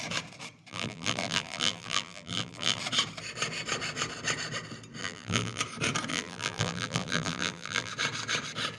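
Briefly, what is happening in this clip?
Jeweler's saw cutting through a thin metal sheet with rapid, even back-and-forth strokes, piercing out the background of an engraved pendant design. There are a few brief pauses as the blade is repositioned.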